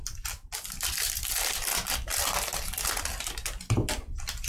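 Trading cards and foil card-pack wrappers being handled: irregular crinkling of the wrappers with quick clicks and rustles of cards sliding against each other.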